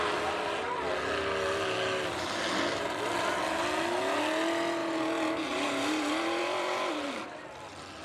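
V8 demolition derby cars' engines revving up and down, several at once, their pitches rising and falling as the cars push and ram. The engine noise falls away noticeably near the end.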